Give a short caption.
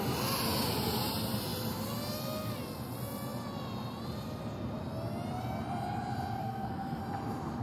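DJI FPV drone's motors and propellers whining in the air, the pitch rising and falling as the throttle changes.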